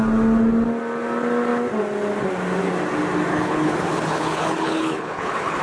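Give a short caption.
A sports car's engine heard from inside the cabin at speed.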